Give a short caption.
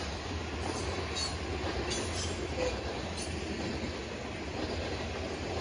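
A train's cars rolling steadily past with the clickety-clack of their wheels, mixed with frequent short, high squeals and clicks from the wheels on the rails.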